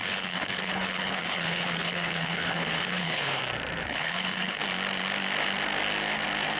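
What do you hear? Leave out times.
Kawasaki Brute Force 650 ATV's V-twin engine running under the rider, its pitch repeatedly dropping as the throttle is eased and climbing again as it is opened through the track's jumps and turns.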